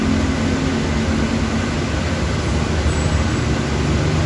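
Steady low background rumble with a hiss over it, with no distinct events.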